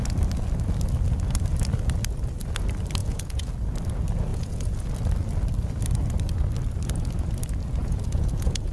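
Steady deep rumbling noise with many scattered sharp crackles and clicks over it.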